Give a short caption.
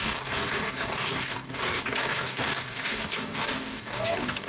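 Rapid, irregular clicking and clattering from small objects being handled, with a steady low hum underneath.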